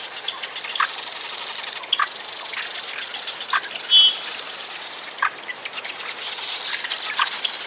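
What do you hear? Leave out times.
A busy chorus of many birds chirping and calling.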